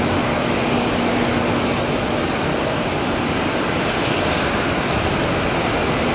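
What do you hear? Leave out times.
Jet aircraft engines running on the apron.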